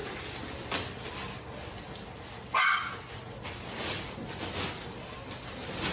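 A single short dog bark about two and a half seconds in, the loudest sound here, over the faint rustle and scrape of foam puzzle floor mats being handled.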